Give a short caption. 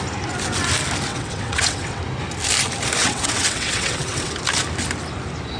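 Dry leaves and twigs rustling and crackling as a gloved hand crumples them and presses them down into a plastic bucket, in several separate bursts.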